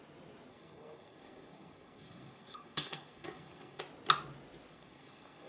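Four sharp metallic clicks and clinks about halfway through, spread over just over a second, from metal parts being handled at the needle and presser-foot area of a Pfaff 1245 industrial sewing machine. The first and last clicks are the loudest and ring briefly.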